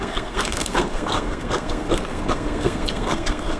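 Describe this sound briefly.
Shell of a giant soy-sauce-marinated tiger prawn crackling and clicking as gloved hands pull it apart, close to the microphone.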